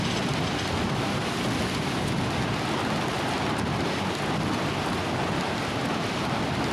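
Wind buffeting the camera microphone: an irregular low rumble that rises and falls in gusts, with one stronger gust about three and a half seconds in.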